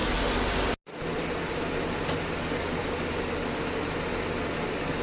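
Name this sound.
car engine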